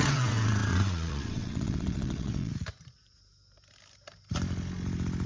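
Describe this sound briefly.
Maruyama two-stroke brush cutter engine running at high revs.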